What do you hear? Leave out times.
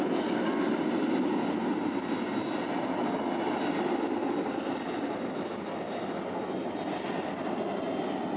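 Jet airliner's engines at takeoff thrust, heard across the airfield as a steady, deep rush of noise that slowly fades as the plane rolls away down the runway.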